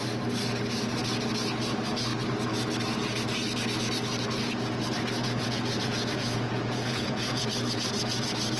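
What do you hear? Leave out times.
Green scouring-pad side of a kitchen sponge scrubbed rapidly back and forth over a brass door handle and backplate, scouring off tarnish: a fast, scratchy rubbing that goes on without a break, over a steady low hum.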